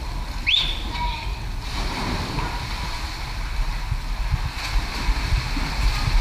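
Indoor swimming-pool ambience: a steady low rumble with scattered low knocks and water sounds, and a short rising squeak under a second in.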